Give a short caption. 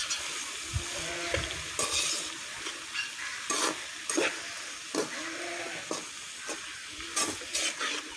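Sliced onions, tomatoes and green chillies sizzling in a metal pan while a metal spoon stirs them, scraping and clicking against the pan now and then.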